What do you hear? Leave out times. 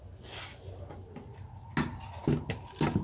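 Flower pots and potting soil being handled: scattered knocks and clicks.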